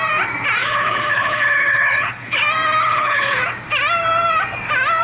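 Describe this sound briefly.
Young puppies howling. First a puppy gives long, drawn-out howls over a steady low hum.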